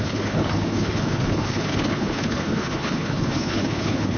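Flexible drinking-straw making machine running at production speed: a steady mechanical clatter over a constant low hum.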